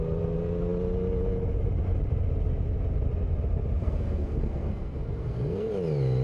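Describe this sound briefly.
Yamaha MT-09 Tracer's inline three-cylinder engine accelerating through the gears while riding.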